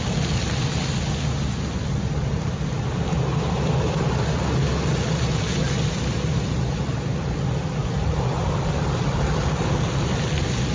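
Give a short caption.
Splash pad ground fountain jets spraying water onto wet pavement.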